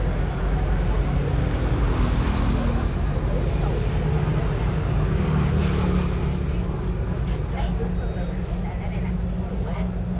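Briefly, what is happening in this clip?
Road traffic passing close by: a steady loud engine rumble from a large vehicle and motorbikes going past.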